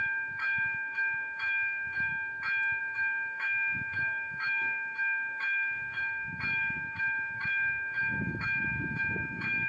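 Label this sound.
crossing bell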